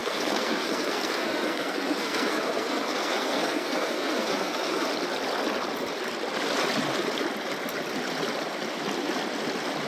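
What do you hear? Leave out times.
Water of a small, shallow rapid rushing steadily over rocks, with a few faint knocks along the way.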